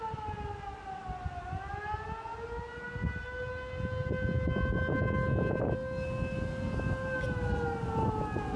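Alstom X'Trapolis 100 electric train pulling into the station, its traction inverters whining in a stack of tones that slide down, climb back, hold steady and slide down again as it slows. Wheels clatter over the rails, loudest as it passes about halfway through.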